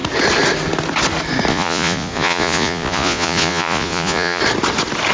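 Footsteps in snow: a series of steps at a walking pace.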